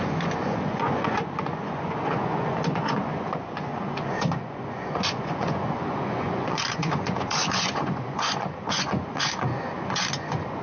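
Irregular clicking and rattling of a hand tool driving in the screws that hold a plastic rear wheel liner in place, busiest from about six and a half to ten seconds in.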